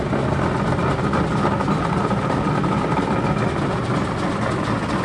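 Steady running noise of heavy shop machinery: an even, unbroken low rumble and hum.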